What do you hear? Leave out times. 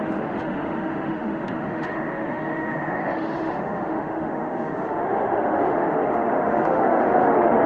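Boeing 787 jet engines on the landing roll.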